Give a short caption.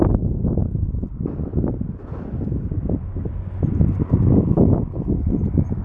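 Handling and walking noise on a handheld phone microphone outdoors: a continuous low rumble with irregular knocks and rustles from the walker's movement and steps.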